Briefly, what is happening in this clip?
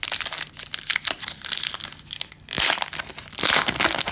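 Cellophane wrapper of a basketball card cello pack being torn open and crinkled by hand.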